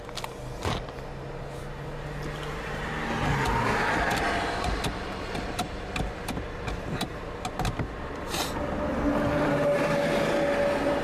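Car engine and road noise heard from inside the cabin, steady underneath with a few sharp clicks and knocks; the noise swells louder twice, about three and a half seconds in and again near the end.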